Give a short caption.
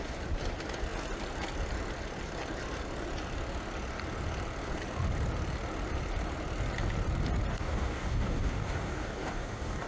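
Bicycle riding on a paved road, heard from a camera mounted on the bike: a steady low rumble of wind on the microphone and tyre noise, with a few light clicks and rattles.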